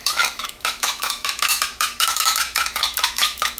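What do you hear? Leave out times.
A raw egg being beaten in a bowl.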